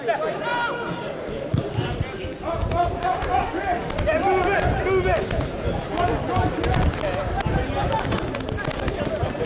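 Players' shouts and calls ring out across a rugby pitch in open play, mixed with scattered thuds and knocks. A sharp, loud knock comes just under two seconds in.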